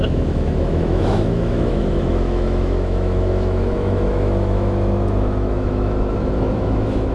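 Motorcycle engine pulling on the open road under throttle, its pitch rising a little about half a second in and then holding steady, with a deep wind rumble on the microphone.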